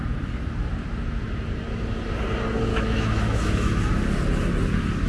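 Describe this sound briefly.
A motor engine running, heard as a low steady hum.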